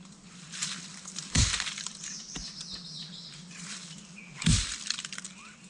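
Sharp chops of a blade striking vegetation: two loud strikes about three seconds apart, with dry leaves crackling and rustling between them.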